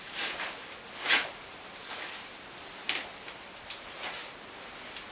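Shoes scuffing and stepping on a concrete floor during footwork: a handful of short scrapes and taps, the loudest about one and a half seconds in.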